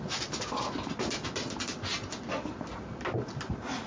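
A restless pet dog moving about a small room, heard as faint, irregular clicks and taps.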